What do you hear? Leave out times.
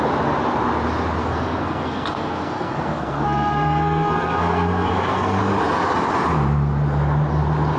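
Street traffic noise: cars and engines running steadily.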